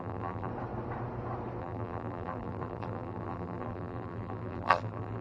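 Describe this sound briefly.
Two-barrel FBD frozen-beverage (Slurpee) machine running with its beater turning while slush is drained from a barrel through the open dispensing valve, giving a steady mechanical hum.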